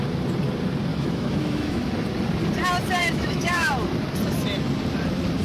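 Loud, steady rumble of a safari jeep's engine and tyres heard from inside the cabin while driving, with brief high voices sliding in pitch about three to four seconds in.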